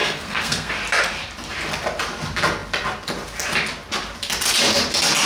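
Hook-and-loop (Velcro) mounting straps on a bicycle rack bag being handled and pulled apart: a run of short rasping rips and fabric rustles, loudest and densest about four and a half seconds in.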